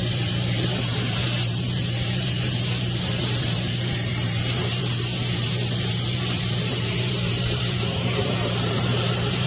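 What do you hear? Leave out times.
A steam cleaner's nozzle jets steam onto a wall-mounted air conditioner's evaporator coil, making a loud, steady hiss.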